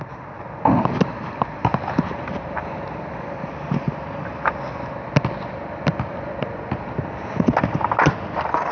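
RipStik caster board rolling over pavement: a steady rolling rumble with scattered clicks and knocks, which come thick and loud near the end.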